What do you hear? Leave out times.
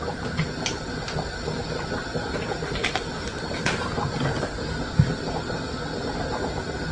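A pot of soup simmering faintly, with a few soft clicks and taps.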